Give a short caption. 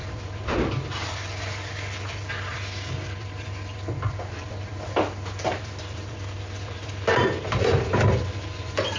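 Cookware and metal utensils clinking and knocking against each other now and then.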